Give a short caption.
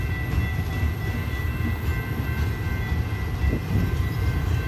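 Double-stack intermodal well cars rolling past: a steady low rumble of steel wheels on rail, with faint thin high tones above it.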